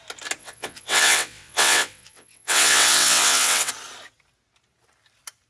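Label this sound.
impact wrench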